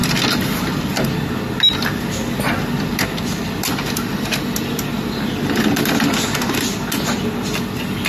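MiniDisc mechanism of a Victor UX-Z11WMD micro system clicking sharply every second or so over a faint low hum as it tries to read a disc, then going to eject near the end. The disc is not read, which the owner puts down to something inside, like a wire, getting caught.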